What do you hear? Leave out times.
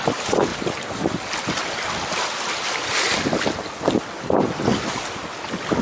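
Small waves lapping against the hull of a small boat, with wind on the microphone and irregular sharp knocks scattered throughout.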